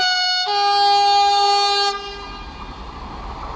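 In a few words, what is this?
freight train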